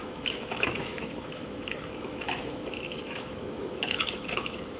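Close-miked chewing of spicy noodle tteokbokki: soft, wet mouth clicks and smacks scattered through, a little busier about three and a half seconds in, over a faint steady hum.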